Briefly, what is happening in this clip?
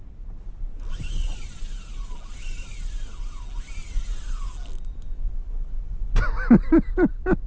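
Spinning reel's drag buzzing as a large pike pulls line off against it.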